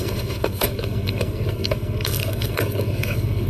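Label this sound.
plastic packaging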